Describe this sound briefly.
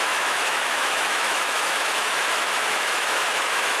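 Heavy rain falling steadily, a dense even hiss, with runoff pouring off a metal roof edge.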